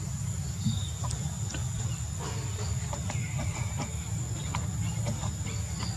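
Outdoor ambience: a steady high-pitched insect drone over a low rumble, with scattered faint clicks and a few short chirps.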